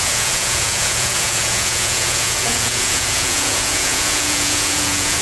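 Spa experience shower running: water pouring from an overhead rain head onto a tiled floor, a steady even hiss.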